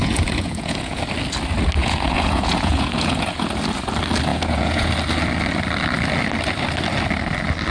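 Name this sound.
plastic sheet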